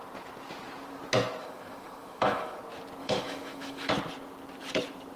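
An axe chopping into a fallen deadwood log: five sharp blows, about one a second, some leaving a faint ring.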